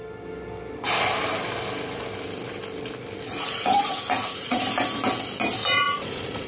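Whole spices, including cinnamon sticks and cumin, sizzling as they fry in a stainless steel pan; the sizzle swells about half a second in. From about three and a half seconds in, a metal spoon scrapes and clinks against the pan as the spices are stirred.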